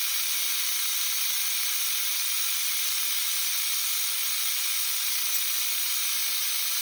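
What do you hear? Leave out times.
Milling machine rough-cutting a pocket in a metal plate with an end mill under a coolant spray from a nozzle: a steady hiss.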